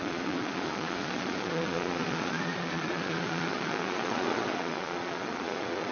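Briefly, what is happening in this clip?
Fountain jets spraying and splashing down into a shallow pool: a steady rush of falling water, with a faint steady hum underneath.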